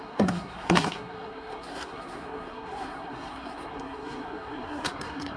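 Two sharp plastic clicks about half a second apart as a camera drone and its controller are handled out of their hard carrying case, with a faint steady hum underneath.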